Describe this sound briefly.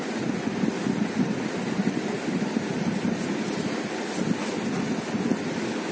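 Steady low rushing noise, like moving air on the microphone, with no distinct events.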